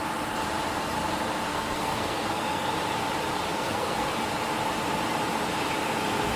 Im Untergrund des Marzilibades Bern
mit dem Techniker im Untergrund des Marzilibades, Reinigung und Umverteilung des Wassers für die Schwimmzonen
Bern, Schweiz, 10 June